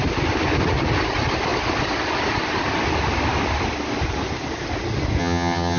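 Outdoor ambience of wind buffeting the microphone in irregular low gusts, over a steady hiss of distant traffic.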